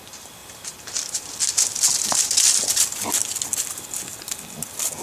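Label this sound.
grass rustling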